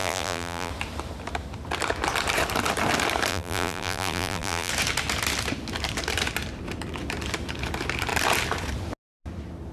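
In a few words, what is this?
parchment paper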